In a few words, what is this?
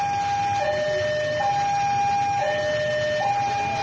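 siren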